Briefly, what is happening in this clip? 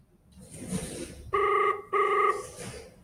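Telephone ringback tone of an outgoing call, heard through the softphone.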